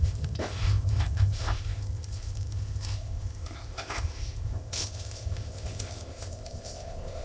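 Microfiber cloth rubbing and wiping a cast hydrostone piece, a string of irregular short scuffs and rustles, over a low steady hum.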